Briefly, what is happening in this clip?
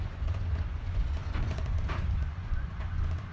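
Steady low engine and road rumble inside a moving bus.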